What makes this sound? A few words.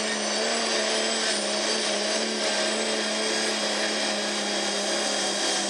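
pulling engine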